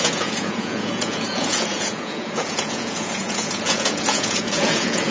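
Aluminium foil crinkling and crackling as it is peeled back off the top of a cooking pot, with many small sharp crackles throughout.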